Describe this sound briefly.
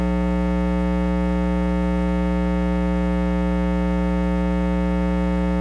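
Steady electrical mains hum, a buzz made of many evenly spaced overtones that holds unchanged.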